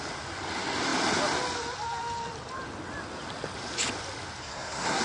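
Small sea waves washing up onto a sandy beach, with wind on the microphone; the wash swells about a second in and again near the end. A sharp click about four seconds in.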